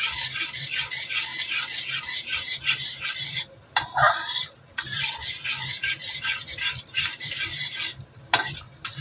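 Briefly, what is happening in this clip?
Steel spoon stirring and scraping thick masala paste around a metal kadhai as it is fried, a rhythmic scraping in two long runs.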